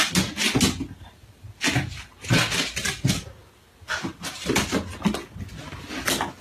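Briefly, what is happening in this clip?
Small dog barking at its own reflection in a mirror, in short, irregular barks with pauses between bursts.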